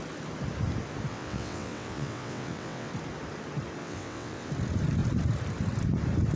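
Fishing reel being cranked, with rod-handling noise, while a hooked catfish pulls the rod hard over. The noise grows louder and rougher about four and a half seconds in.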